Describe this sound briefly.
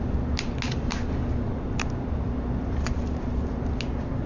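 Cooked lobster shell being cracked and pulled apart by gloved hands.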